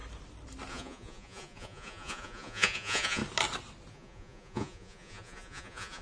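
Cardboard watch box being handled and slid apart: faint paper scraping and rustling with a few light clicks, busiest about three seconds in.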